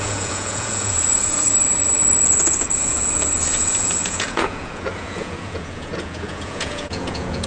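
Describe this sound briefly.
Light metallic clinking and tapping over a steady machine hum.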